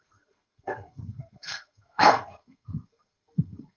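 A dog barking, with one loud bark a little over two seconds in and fainter, shorter sounds around it.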